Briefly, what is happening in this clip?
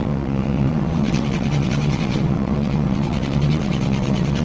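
Plastic model-kit part being sanded on a fingernail buffing block: bursts of quick back-and-forth scratchy strokes, over a steady low hum.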